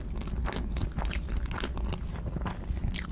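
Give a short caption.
A person biting and chewing a red food item, with many short, irregular clicks and smacks of mouth and food.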